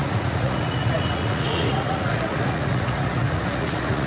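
A steady low hum of background noise, even in level throughout.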